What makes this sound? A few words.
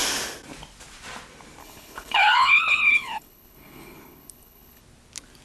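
meow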